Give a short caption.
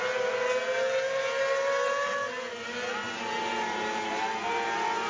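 A pack of 600cc open-wing micro sprint cars racing on a dirt oval, their high-revving motorcycle-based engines running together as one continuous sound.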